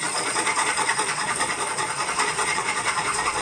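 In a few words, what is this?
sharpening stone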